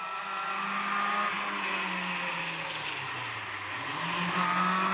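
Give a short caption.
Fiat 850 rally car's engine running hard at high revs on a stage.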